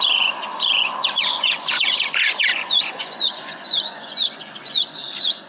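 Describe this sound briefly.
Several songbirds chirping and singing.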